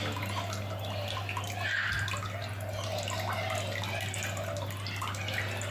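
Water dripping and trickling from a stone water bowl into a small pond, many small irregular drips over a steady low hum.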